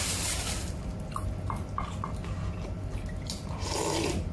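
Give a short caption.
Close-up eating sounds.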